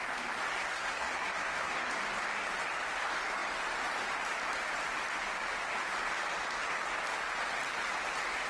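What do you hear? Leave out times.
Audience applauding: many hands clapping in a steady, dense patter that holds at an even level throughout.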